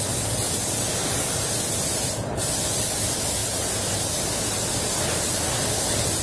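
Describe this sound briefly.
Air spray gun hissing as it lays clear coat on a car bumper.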